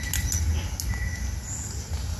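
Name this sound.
monkey eating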